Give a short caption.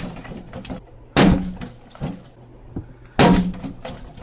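Balloons popping one after another.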